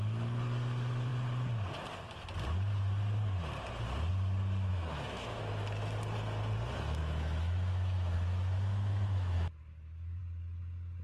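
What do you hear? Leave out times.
Toyota rock-crawling rig's engine revving up and falling back again and again as it crawls over boulders, with a knock here and there.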